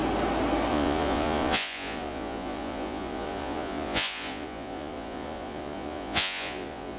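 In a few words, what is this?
blower fan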